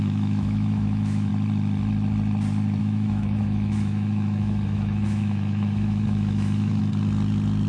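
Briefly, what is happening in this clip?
Ferrari Roma's twin-turbo V8 starting up.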